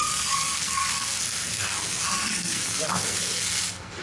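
Garden hose spray nozzle hissing as a jet of water hits a concrete patio. The spray cuts off abruptly just before the end.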